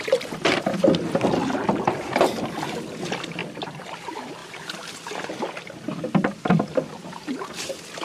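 Irregular splashing and knocking of water around a small wooden fishing boat as a big hooked tambaqui thrashes beside it.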